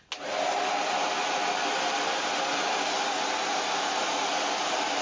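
Hair dryer switched on about a third of a second in, then running steadily with a loud, even rush of air. It is blowing through a hose into a soft bonnet dryer attachment and inflating it.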